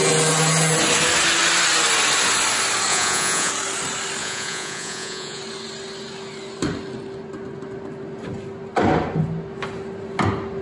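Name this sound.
angle grinder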